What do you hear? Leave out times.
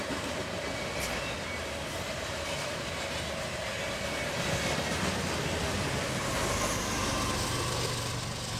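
Loaded coil steel freight cars rolling past on the rails: a steady rumble of steel wheels on track.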